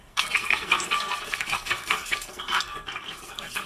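A whisk stirring melted cocoa butter and oil-based food colour in a glass measuring jug: quick liquid sloshing with many light clicks, starting about a third of a second in.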